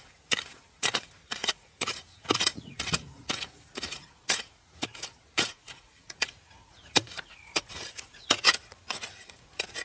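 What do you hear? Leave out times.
A long digging pole striking and prying into stony soil and layered rock.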